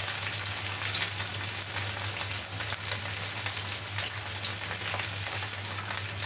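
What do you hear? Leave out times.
A whole fish frying in hot oil in a wok: a steady sizzle with scattered small pops and crackles of spitting oil.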